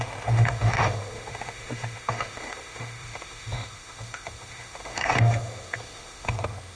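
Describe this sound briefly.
Wind gusting over a handlebar-mounted action camera's microphone: irregular low rumbles that swell and fade.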